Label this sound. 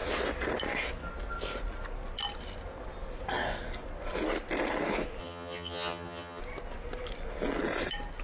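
slurping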